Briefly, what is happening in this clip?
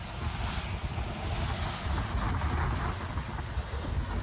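Wind buffeting the microphone over the rushing hiss of a ship's bow wave breaking around the bow.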